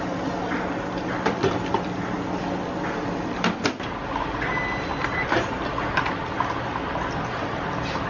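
A microwave oven running with a steady hum that stops just before its door latch clicks open, about three and a half seconds in. A short high beep follows, then scattered light clicks and knocks of a plastic lunch container being handled.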